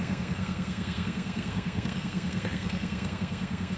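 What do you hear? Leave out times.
An engine running steadily with a low, fast, even pulsing.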